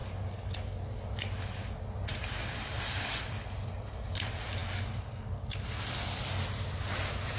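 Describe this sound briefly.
Sweet potato vines and leaves rustling as they are pulled through and gathered, with about five sharp snips of hand pruners cutting the vines, over a steady low hum.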